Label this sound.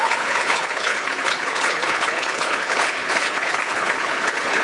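audience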